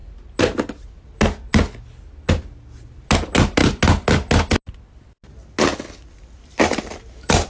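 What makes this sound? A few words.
tapping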